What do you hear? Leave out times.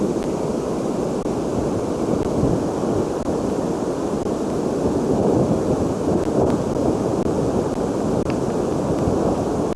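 Wind blowing across a camcorder microphone.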